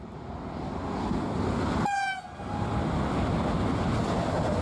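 Trenitalia high-speed train approaching and passing at speed with a steady rushing noise, and a short horn blast about two seconds in.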